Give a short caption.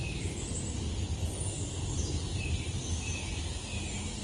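Birds chirping in many short, repeated notes over a steady low rumble of outdoor background noise.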